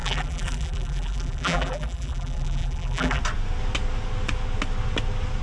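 Fabric car floor mat being shaken out by hand: a single swish about one and a half seconds in, then a run of sharp slaps about twice a second from about two and a half seconds in, over a steady low rumble.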